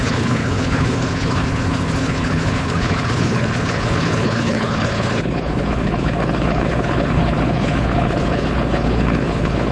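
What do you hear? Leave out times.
1960 John Deere 1010 crawler's four-cylinder diesel engine running steadily through a heat cycle, heard in several short segments with abrupt changes of tone between them.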